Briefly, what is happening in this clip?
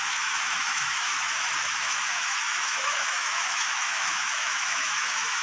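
Steady rain falling on wet ground and puddles: an even hiss of many drops that keeps up without a break.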